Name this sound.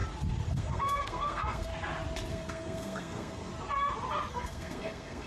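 chicken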